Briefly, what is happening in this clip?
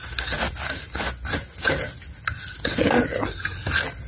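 Knife prying and scraping splinters off a pine board for tinder: wood fibres tearing and cracking.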